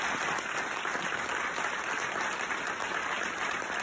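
Audience applauding steadily, with some claps close by.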